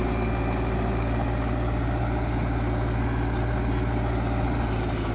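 Belarus 510 tractor's diesel engine running steadily in a low drone as it pulls a potato planter through the soil.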